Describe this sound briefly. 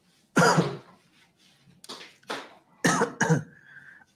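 A man coughing several times and clearing his throat.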